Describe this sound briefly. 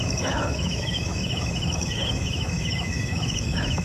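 Crickets or other night insects chirping in a steady, pulsing trill, over the irregular thumps and rustle of footsteps through grass.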